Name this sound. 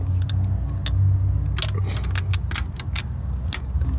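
socket wrench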